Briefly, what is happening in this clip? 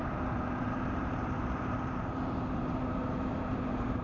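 Large John Deere farm tractor diesel engines running and revving, one after another.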